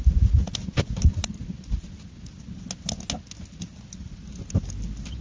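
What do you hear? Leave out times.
Wood fire crackling inside a steel drum stove, with scattered sharp pops.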